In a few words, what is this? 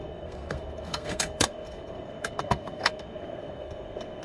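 metal casing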